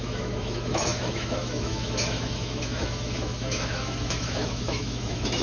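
Spatula stirring frying potato-and-aubergine sabzi in a kadhai, over a steady sizzle, with a few sharp clinks and scrapes against the pan.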